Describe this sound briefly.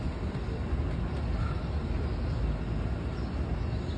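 Steady low rumble of street traffic ambience, with no distinct events standing out.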